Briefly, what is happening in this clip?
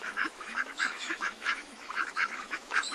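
A large flock of ducks quacking in a dense, continuous chorus of rapid overlapping calls during a feeding frenzy.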